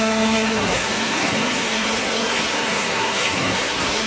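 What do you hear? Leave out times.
Horizontal hydraulic cardboard baler running: a steady machine hum with a few held tones over a dense hiss.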